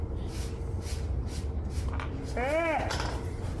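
A woman's short wordless vocal exclamation, rising then falling in pitch, about three quarters of the way through, over a steady low room hum.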